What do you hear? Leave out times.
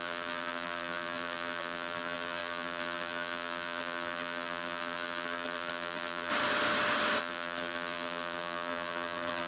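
Wood lathe running steadily with a lathe knife cutting a spinning wooden spindle: a constant whir with a thin steady whine and the hiss of the cut, swelling slightly a couple of times as the blade bites.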